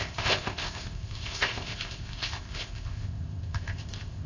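Clear plastic wrapping crinkling and rustling as a silver bag is handled inside it, in irregular bursts that thin out after about three seconds.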